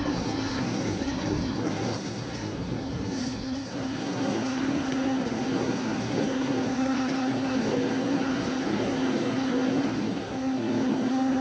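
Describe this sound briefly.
John Deere 7930 tractor's six-cylinder diesel engine running steadily under load while pulling a power harrow through dry soil. Its steady pitch shifts slightly a few times.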